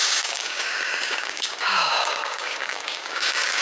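A walker's breathy exhalations while climbing a path, with a voiced sigh about two seconds in that falls in pitch, over light scattered ticks and scuffs of footsteps.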